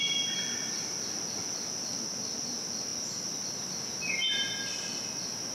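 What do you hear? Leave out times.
Steady high-pitched insect drone in a forest.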